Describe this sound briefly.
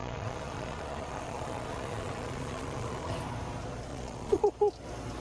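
Semi-truck diesel engine idling steadily.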